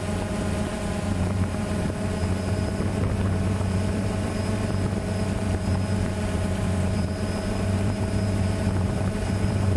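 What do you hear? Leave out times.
DJI Phantom quadcopter's electric motors and propellers humming steadily, picked up by a camera mounted on the drone.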